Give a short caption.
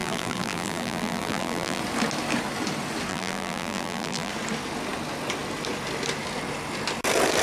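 OO gauge model train running on the layout track: the wheels rattle and tick over the rail joints over a low steady motor hum.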